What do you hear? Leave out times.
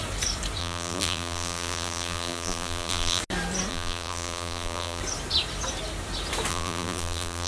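Small birds chirping now and then over quiet outdoor ambience.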